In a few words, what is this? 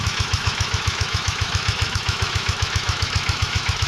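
engine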